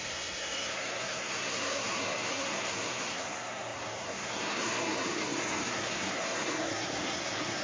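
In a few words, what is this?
truck engine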